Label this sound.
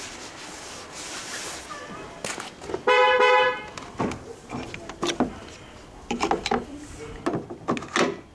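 car horn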